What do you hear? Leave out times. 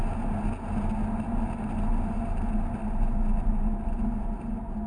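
Mazda MX-5 cruising at a steady speed: a constant engine drone under road and wind noise.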